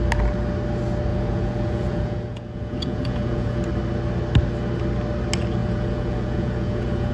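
A few sharp clicks and small metallic knocks as a straight router bit is handled, slipped into a router's collet and the collet nut is tightened with a wrench; the sharpest click comes about four and a half seconds in. Under them runs a steady background hum with a faint constant tone.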